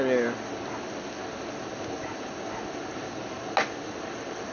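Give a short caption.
Wood fire burning in a metal fire pit with a low steady hiss.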